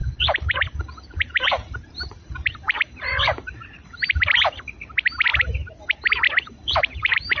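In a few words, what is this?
quail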